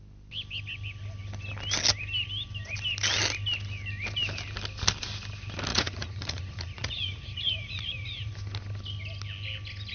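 Small birds chirping in quick, repeated twittering calls over a steady low hum, starting about half a second in, with a few brief noisy swishes.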